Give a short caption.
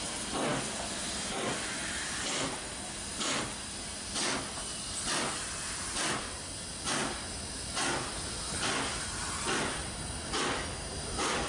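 Nickel Plate Road 765, a 2-8-4 Berkshire steam locomotive, pulling away at close range.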